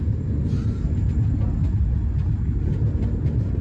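Express passenger train running at speed, recorded from the moving train itself: a steady loud rumble of the wheels on the track, with a few faint clicks.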